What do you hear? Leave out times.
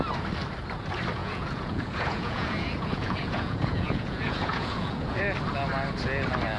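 Low rumble of wind on the microphone and the boat.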